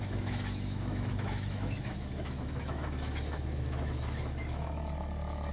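Cab noise inside a moving military vehicle: a steady, loud engine and drivetrain drone with rattling from the cab. The engine note shifts about two seconds in.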